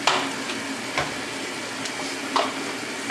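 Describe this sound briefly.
Biryani masala of tomatoes, onions and spices frying in a large aluminium pot.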